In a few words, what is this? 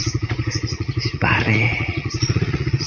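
motorcycle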